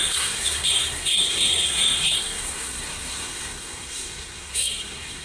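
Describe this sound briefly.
Outdoor street ambience: a steady rumble of road traffic.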